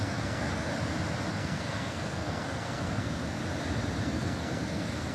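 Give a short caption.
Heavy ocean surf breaking on rocks and a sandy beach: a continuous rush of crashing waves with a deep low rumble, swelling and easing slightly without any sudden break.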